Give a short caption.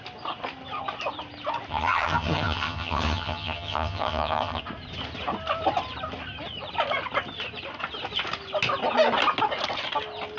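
A flock of free-range village chickens (ayam kampung crossed with Bangkok gamefowl) clucking and squabbling as they crowd in to feed, with wing flaps.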